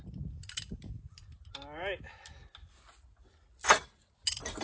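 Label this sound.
wrench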